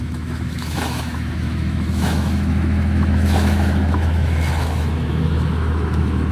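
Water flung from a plastic bucket splashing out over the ground, about five throws roughly a second apart, over a steady low engine hum.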